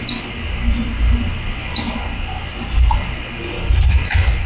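A handful of scattered computer mouse clicks, the sharpest one near the end, as points are picked for a line in a CAD drawing, over a low rumble.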